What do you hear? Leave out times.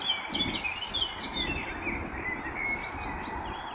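Several songbirds chirping and singing in quick, overlapping phrases over a low, uneven rumbling background of wind or distant thunder.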